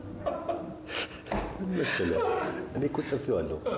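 Two men talking and laughing, with one sharp slap or click about one and a half seconds in.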